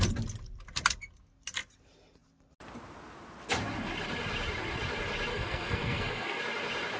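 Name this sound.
engine cranking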